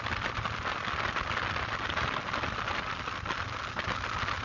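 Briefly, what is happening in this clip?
Cruiser motorcycle engine running steadily at a constant cruising speed, mixed with an even rush of wind and tyre noise.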